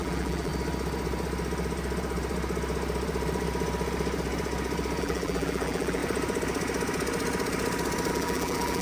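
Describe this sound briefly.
2022 PACCAR MX-13 inline-six diesel engine idling steadily.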